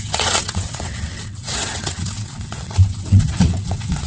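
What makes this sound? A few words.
packaging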